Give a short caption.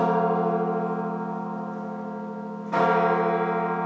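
Church bells cast by Rüetschi of Aarau in 1904, ringing after a short near-silence.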